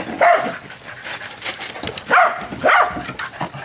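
Corgis barking in play while chasing each other: three short, sharp barks, one near the start and two close together a little past the middle.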